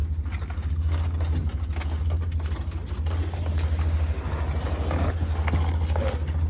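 Ringneck doves pecking seed off the floor, a scattered patter of small sharp clicks, with a short falling coo at the start and another faint one near the end. A steady low hum runs underneath.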